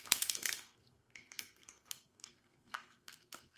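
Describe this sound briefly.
Cooked lobster tail shell being cracked and peeled apart by hand.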